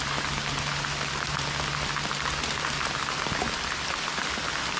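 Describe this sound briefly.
Steady rain falling on a lake and an open boat, a dense hiss of many small drop hits.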